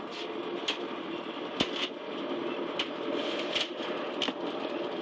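A small engine running steadily, with a few scattered sharp clicks.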